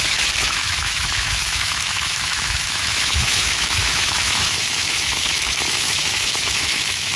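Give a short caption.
Rhinoceros beetles deep-frying in hot oil in a pan over a wood fire: a dense, steady sizzle.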